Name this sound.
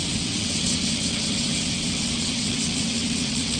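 diesel train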